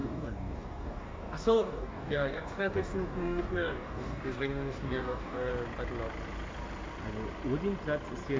Berlin: Vermessungspunkt Maybachufer / Bürknerstraße - Klangvermessung Kreuzkölln ::: 02.07.2010 ::: 01:45
Berlin, Germany